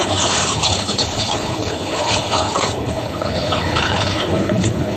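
Ring-pull lid of a tin of sardines being levered up and peeled back: small metallic clicks and crackling, with a sharp click a little under three seconds in.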